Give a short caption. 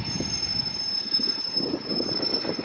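Road traffic on a town street.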